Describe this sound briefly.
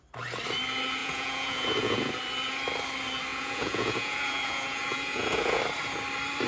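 Proctor Silex electric hand mixer running steadily, its beaters working a thick cream-cheese mixture in a stainless steel bowl. A few clicks come first.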